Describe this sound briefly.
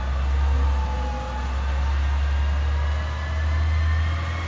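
Autocar Rapid Rail garbage truck's diesel engine running.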